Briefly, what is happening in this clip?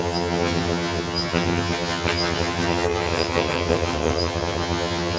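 Loaded coal hopper cars rolling past at steady speed: a continuous rumble with the clickety-clack of wheels over rail joints.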